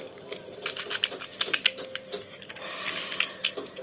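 Battle spinning tops launched into a plastic bowl arena, clattering with irregular sharp clicks as they knock against each other and the bowl, over a faint steady whir.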